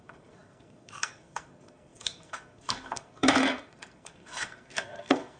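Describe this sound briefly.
Scissors snipping open a small foil blind bag, with crinkling of the packaging: short sharp snips and rustles come and go.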